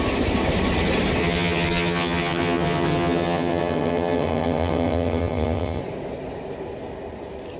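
LMS Jubilee class 4-6-0 steam locomotive 45596 'Bahamas' and its train passing close by on the near track. The noise is loudest about one and a half seconds in, then fades as the train moves away.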